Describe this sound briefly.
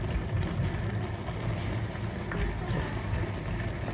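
Mala xiang guo sizzling in an enamelled pan while a wooden spoon stirs it, with a few sharp knocks of the spoon against the pan.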